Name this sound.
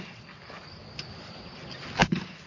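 mallet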